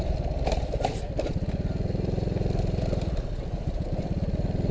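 Honda C70's small four-stroke single-cylinder engine running steadily as the motorcycle is ridden, with a few short knocks about a second in.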